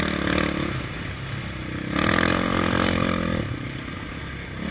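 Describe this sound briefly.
KTM 525 XC quad's single-cylinder four-stroke engine under race load, revving up and backing off over and over as the rider accelerates and shuts off through the course. Knocks and rattles from the machine come through as it crosses rough ground.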